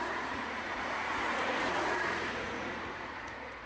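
Road traffic noise: a passing vehicle's rush, swelling and then fading away, ending with a sharp click.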